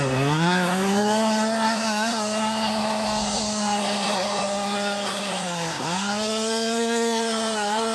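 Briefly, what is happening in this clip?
Large two-stroke chainsaw running at full throttle while cutting into the base of a big tree trunk.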